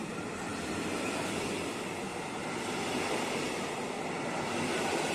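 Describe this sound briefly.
Passenger train coaches rolling past close by: a loud, steady rush of wheel-on-rail noise.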